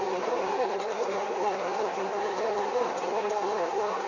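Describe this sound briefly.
Drill press running steadily with a small twist drill cutting into a metal block: a steady machine hum with several held tones over the noise of the cut.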